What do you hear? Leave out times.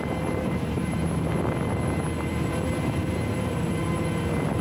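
The twin 540 hp Yuchai marine diesel engines of a small ro-ro vessel running steadily at cruising speed, a constant drone heard on deck over the rush of the wake along the hull.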